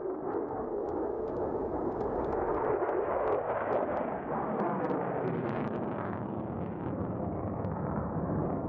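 Loud, steady roar of an RNLAF F-16 fighter jet's engine as it flies a display overhead, its tone slowly sweeping as the jet moves, with a faint crackle.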